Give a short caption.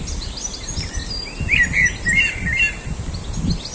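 Small birds chirping and singing, many short calls over each other, above an uneven low rumbling noise.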